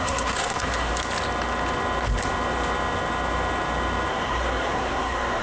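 Trading cards and a foil card pack being handled by hand: a run of small clicks and crinkles in the first second and a half and a soft thump a little after two seconds. Under it a steady electrical hum carries on alone for the second half.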